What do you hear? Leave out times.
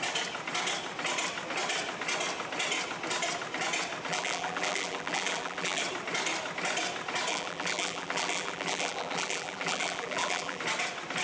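Vintage tandem double-acting gas engine of Snow-like design running steadily.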